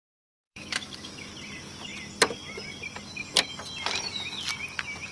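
Sharp clicks and knocks of a plastic tail-lamp bulb socket being twisted out and handled, the two loudest about two and a half and three and a half seconds in, over a steady background hiss. The sound cuts in after nearly a second of silence.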